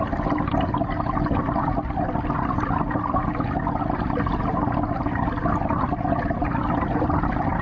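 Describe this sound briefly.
Steady churning of circulating water inside a 55-gallon aquarium, heard by a camera within the tank: a constant, even rush with no separate splashes or clicks.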